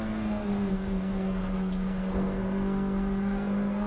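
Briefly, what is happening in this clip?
Toyota MR2 race car's engine, heard from inside its cabin, pulling hard at racing speed.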